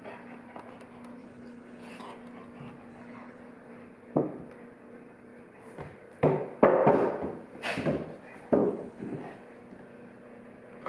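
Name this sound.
cardboard box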